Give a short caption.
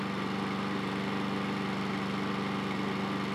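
Webb petrol rotary lawnmower engine running at a steady speed, with no hunting or surging: its freshly cleaned carburettor is now fuelling it properly.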